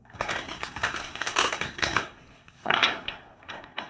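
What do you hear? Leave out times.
An oracle card deck being shuffled by hand.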